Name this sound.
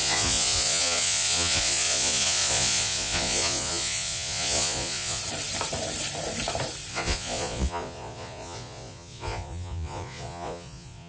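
frying meat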